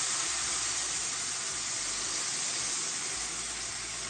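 Blended green salsa poured into hot oil in a frying pan, frying with a loud, steady sizzle that slowly fades; the oil is hot enough to raise a lot of smoke.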